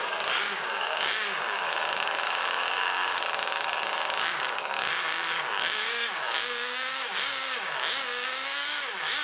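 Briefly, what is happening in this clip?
Small two-stroke model boat engine running loud and high-pitched.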